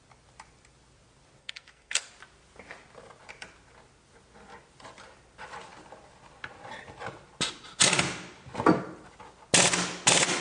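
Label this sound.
impact driver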